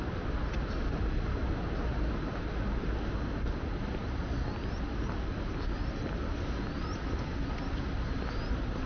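Outdoor city ambience: a steady low rumble, with a few faint, short rising chirps in the second half.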